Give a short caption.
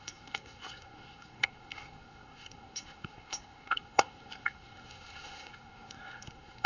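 Close-up handling noises.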